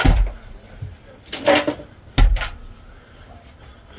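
Four sharp knocks at uneven intervals, wood-like impacts of repair work.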